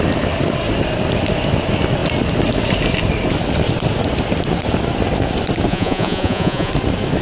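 Open wood fire crackling: a steady rush of flame with scattered sharp pops, the loudest about four seconds in.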